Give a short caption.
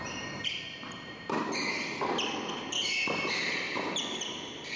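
Tennis rally in a large indoor hall: racquet strikes and ball bounces on the court, heard with the hall's echo, over a person's voice.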